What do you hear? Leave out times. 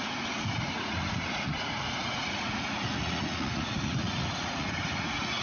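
Steam locomotive running slowly along the track towards the listener, a steady noisy wash that grows gradually louder.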